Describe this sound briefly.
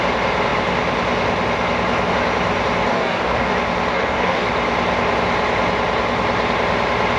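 Heavy recovery truck's diesel engine running steadily, powering its crane as it lifts an overturned tipper lorry.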